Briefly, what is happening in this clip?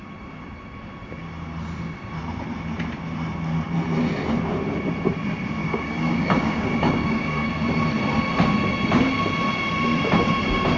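Red DB electric locomotive hauling a train past on the adjacent track. The rumble grows louder as it comes alongside.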